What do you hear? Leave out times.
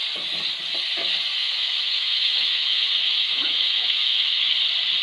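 Chopped tomatoes, onion and green chillies sizzling in hot oil in a metal pan, a steady frying hiss.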